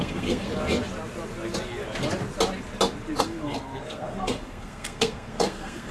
Rue Sainte-Ursule, Toulouse, France - Fufu Ramen
Fufu Ramen Japanese restaurant
captation : ZOOMH6
France métropolitaine, France, January 2022